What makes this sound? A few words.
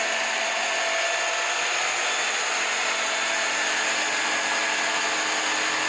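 electric drill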